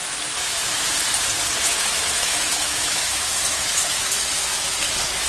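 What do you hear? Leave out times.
Heavy rain pouring steadily, an even hiss.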